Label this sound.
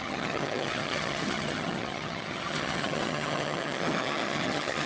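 lake waves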